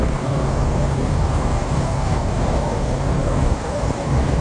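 Steady road and wind rumble in a pickup's cab at highway speed with the windows down, under a constant low engine drone.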